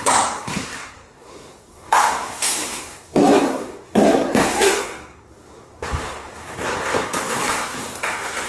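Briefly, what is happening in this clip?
Shovel working wet concrete mix: irregular scrapes and knocks as it is dumped onto the floor and scooped out of a wheelbarrow.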